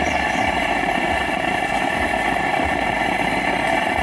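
Breaded lake trout fillets frying in hot oil in a pan on a propane camp stove: a steady sizzle.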